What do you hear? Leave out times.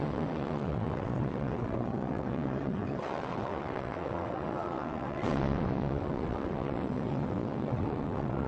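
Gunfire and blasts from a military assault, heard as sharp cracks and bangs over a continuous background of voices and noise.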